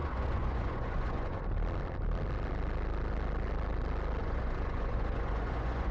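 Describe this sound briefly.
Go-kart engines running steadily.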